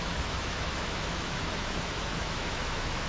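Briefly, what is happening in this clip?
Steady rush of a fast-flowing mountain stream, growing a little louder.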